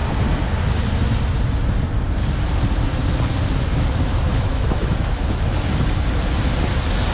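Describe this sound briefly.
Steady wind rush over the microphone and wet road noise from a bicycle ride in the rain.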